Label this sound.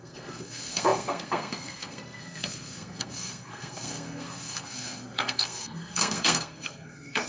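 hammer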